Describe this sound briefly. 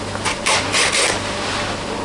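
Kitchen tap running into the sink while potatoes are rubbed clean by hand in a plastic bowl.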